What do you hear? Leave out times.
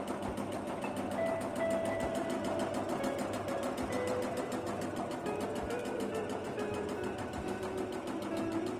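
Bakso meatball forming machine running: a steady, fast, even mechanical clatter from its gear-driven forming head, with a humming tone that shifts a little in pitch.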